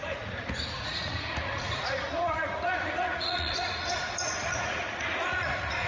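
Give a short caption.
A basketball being dribbled on a hardwood gym floor, mixed with the chatter of players and spectators echoing around a large gym.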